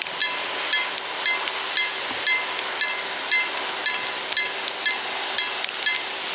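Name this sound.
crossing bell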